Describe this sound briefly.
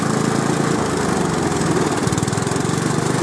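Westwood ride-on garden tractor's engine running steadily while mowing long grass.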